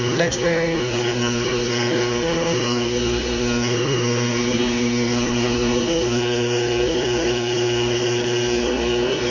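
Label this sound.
bearing heater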